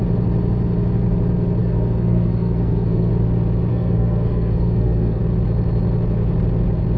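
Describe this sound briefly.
Freightliner Classic XL semi truck's Detroit Diesel 12.7-litre engine running steadily on the road.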